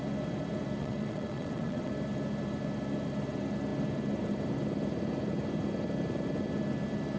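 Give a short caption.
Airbus H125 (AS350 B3e) helicopter in flight, heard from inside the cabin: a steady drone of rotor and Arriel turboshaft engine with a constant high whine over it.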